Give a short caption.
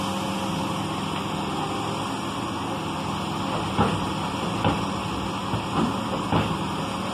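Diesel engines of a Kubota compact loader and a dump truck idling steadily.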